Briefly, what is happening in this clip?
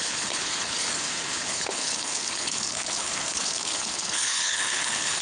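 Chicken breast and vegetables sizzling on a hot Himalayan salt block over a wood fire.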